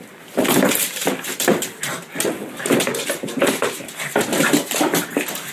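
A small dog playing with a cardboard soda carton: a rapid, irregular run of cardboard scraping and crumpling starts about half a second in, mixed with the dog's own vocal sounds.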